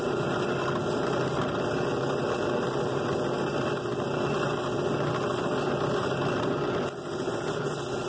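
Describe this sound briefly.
Benchtop drill press running steadily with a sanding drum in its chuck, as a wooden bowl is pressed against the spinning drum.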